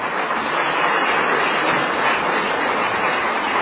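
Audience applauding steadily, a dense, even clatter of many hands.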